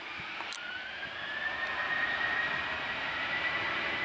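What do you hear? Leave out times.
Boeing 737-800's CFM56-7B turbofan engines spooling up.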